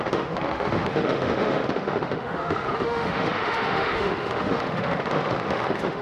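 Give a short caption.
Fireworks display: aerial shells bursting in a dense, unbroken barrage of bangs and crackle.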